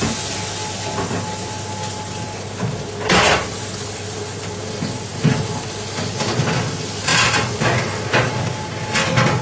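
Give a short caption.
Food sizzling on a hob.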